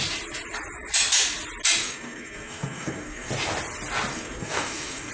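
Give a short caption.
A few sharp clicks or knocks over faint hiss.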